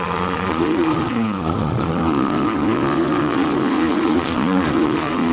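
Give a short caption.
Race ATV engine revving hard and backing off over and over as the quad is ridden around a motocross track.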